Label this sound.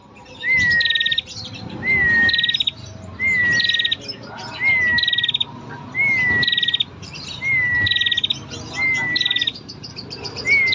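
prinia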